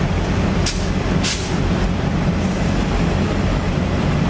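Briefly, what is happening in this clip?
Passenger cars of a train rolling past at track side, a steady rumble of steel wheels on the rails.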